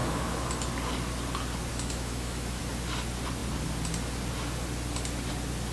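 Laptop keys being typed and clicked in sparse, irregular taps over a steady low hum.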